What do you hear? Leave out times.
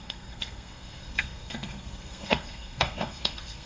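Light metallic clicks and clinks from a Can-Am ATV engine cylinder being worked up off its crankcase studs by hand.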